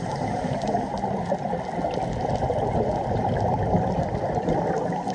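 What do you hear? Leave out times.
Steady, muffled underwater water noise on a scuba dive, gurgling and faintly crackling, with most of the sound low in pitch.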